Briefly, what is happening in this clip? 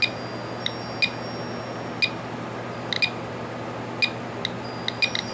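GQ GMC-300 Geiger–Müller counter beeping for detected counts.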